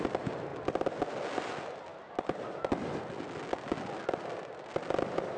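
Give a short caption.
Aerial fireworks bursting in quick succession.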